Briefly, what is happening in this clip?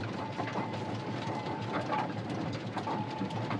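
1904 Fowler road locomotive's steam engine running, heard from the footplate: the crank and valve gear make a steady, busy clatter.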